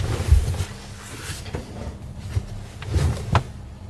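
Handling and movement noise of a person settling at a campervan table: scattered soft thumps and rustling, with a sharp click about one and a half seconds in and another near the end.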